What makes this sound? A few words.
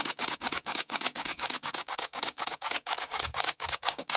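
flour sieve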